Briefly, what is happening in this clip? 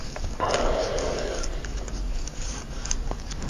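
Cut vinyl decal sheet being peeled apart slowly by hand, the clear transfer film lifting the letters off the backing: faint ticks and scratchy paper sounds from fingertips and nails.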